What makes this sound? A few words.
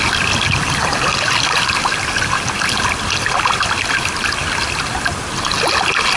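water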